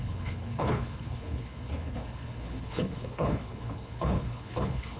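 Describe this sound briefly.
A heavy fish knife knocking sharply against a wooden cutting board as it chops through a mullet. There are about half a dozen knocks.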